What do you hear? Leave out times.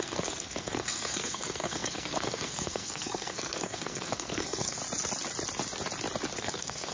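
Bacon sizzling and crackling in a small frying pan over a wood fire, a dense, steady crackle, with rain pattering around it.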